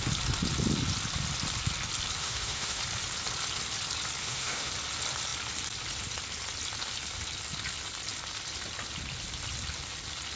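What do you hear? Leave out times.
Dipping sauce sizzling in a steel wok while it is stirred.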